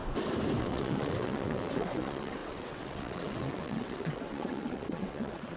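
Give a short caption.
Ocean swell washing and surging in and out among coastal rocks, rising and falling.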